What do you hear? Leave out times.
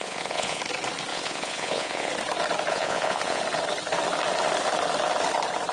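Several small vibration-driven robotic bug toys buzzing and rattling as they skitter across the bottom of a cardboard box, with small clicks as they knock into the box's walls and each other.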